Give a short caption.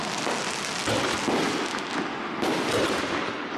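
Aerial fireworks shells bursting in a continuous barrage.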